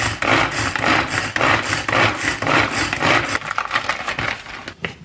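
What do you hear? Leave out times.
Chef's knife cutting vegetables on a wooden cutting board: scattered single knocks of the blade on the board.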